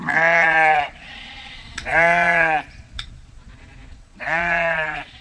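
A sheep bleating three times. Each call is an even, drawn-out baa just under a second long, and the calls come about two seconds apart.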